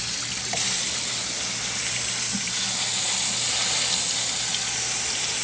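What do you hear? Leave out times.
Kitchen tap running over jasmine rice in a stainless steel mesh strainer as the rice is washed and stirred by hand.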